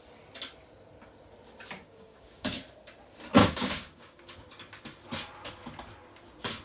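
Handling noises: a few separate knocks and clunks as gear is moved about on a boat's deck, the loudest a little past halfway.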